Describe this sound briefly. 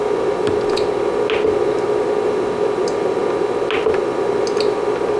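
Front-panel multifunction knob and buttons of a Rigol DS1104Z-S Plus oscilloscope being pressed and turned. They give sharp, irregular clicks, several in quick pairs, over a steady low hum.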